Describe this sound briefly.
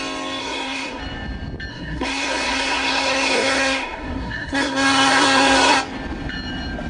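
BNSF SD70ACe diesel locomotive's Nathan K5LLA five-chime horn sounding three long blasts.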